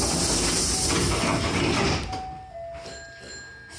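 Hankyu train's double sliding doors closing: a hiss of compressed air that fades out, then the door panels thumping shut about two seconds in.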